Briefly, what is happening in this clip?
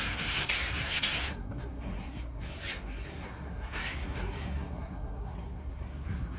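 400-grit sandpaper on a hand sanding block rubbing back a primer coat, a scratchy hiss of back-and-forth strokes.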